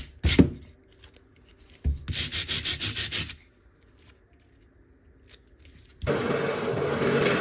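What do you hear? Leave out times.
Stiff-bristled hand brush scrubbed back and forth over the bark of a small rowan log round, in several long runs of quick strokes, with a few knocks as the log is handled.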